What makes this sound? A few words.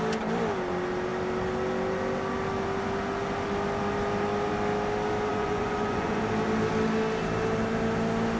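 race car engine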